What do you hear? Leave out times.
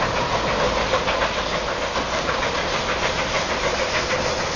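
Puffing Billy narrow-gauge steam locomotive working a passenger train.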